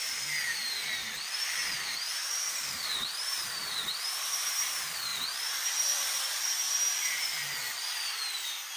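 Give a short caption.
Angle grinder with a cut-off wheel cutting through steel tabs on a motorcycle frame: a high whine that sags in pitch again and again as the wheel bites into the metal.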